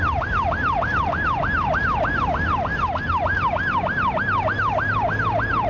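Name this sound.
police siren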